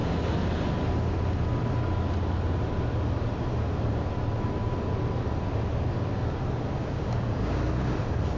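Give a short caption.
Underground car park ambience: a steady low rumble of ventilation and vehicle engines, with a faint steady thin tone.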